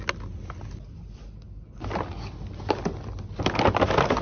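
Groceries being handled: scattered clicks and crinkles of plastic packaging, then from about two seconds in a paper shopping bag rustling and crinkling loudly as items are packed into it.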